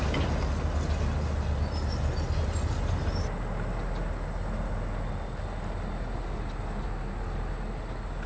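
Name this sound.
diesel engine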